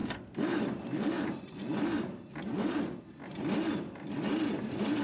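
1948 Chevy 3100's 216 inline-six being cranked over on the starter without catching, its whine rising and falling in a steady rhythm about twice a second. The cranking is a test of the ignition spark after the distributor points were cleaned, and the firing is getting steady.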